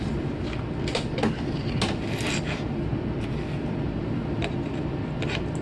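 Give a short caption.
Scattered light clicks and taps of small hard objects on a workbench as a soldering iron and an Arduino Mega circuit board are handled, moved and set down, over a steady low background hum.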